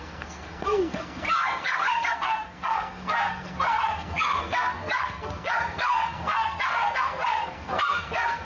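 A dog barking in short, high yips, each dropping in pitch, about two a second from about one and a half seconds in.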